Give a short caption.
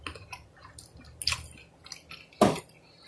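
A person chewing a bite of a chicken-and-cheese taco cup with salsa, close to the microphone: soft, irregular mouth clicks and small crunches.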